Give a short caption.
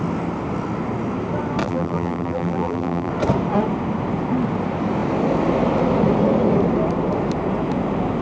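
Outdoor background noise through a camcorder's built-in microphone: a steady hiss with faint, distant voices coming and going.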